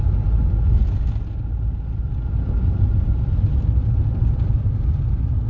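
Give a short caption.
A vehicle driving along a town street, heard from on board: a steady low rumble of engine and road noise.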